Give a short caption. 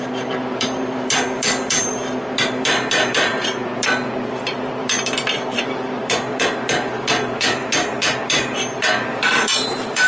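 Blacksmith's hammer striking an iron bar over the horn of a small stake anvil, bending a loop into a ring.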